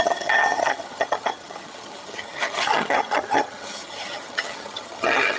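Steel hand tools clinking and clanking as a long extension bar is fitted onto the T-bar on the socket of a tight sump drain plug: three clusters of sharp metallic knocks, some briefly ringing.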